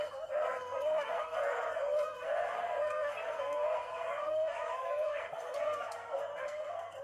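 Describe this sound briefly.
A pack of beagles baying without a break, several voices overlapping, as they run a rabbit's scent trail.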